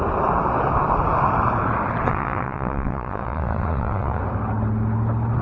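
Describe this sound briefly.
A motor vehicle passing.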